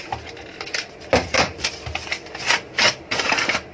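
Wrapping paper crinkling and rustling as it is folded and handled around a small box, with a few sharp crackles, the loudest two close together a little over a second in.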